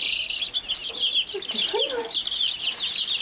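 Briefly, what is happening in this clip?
A brood of Wyandotte bantam chicks peeping without pause, many high chirps overlapping, with scattered lower clucking calls. Brief rustles of straw and soil come and go among them.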